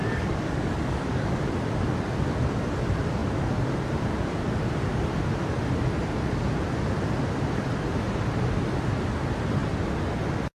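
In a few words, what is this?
water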